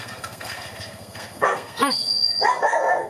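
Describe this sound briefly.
Short pitched animal calls, each arching up and down in pitch.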